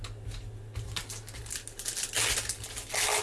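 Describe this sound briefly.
Foil wrappers of Panini Prizm Quick Pitch baseball-card packs crinkling and tearing as they are ripped open by hand, with cards handled and stacked between packs. It comes in irregular spurts with short lulls, over a faint steady low hum.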